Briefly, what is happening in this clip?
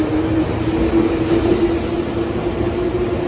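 Tobu 200 series limited express electric train (set 204F) pulling out past the platform, its wheels rumbling on the rails. A traction-motor hum rises steadily in pitch as the train gathers speed; the motors are driven under field-added excitation control.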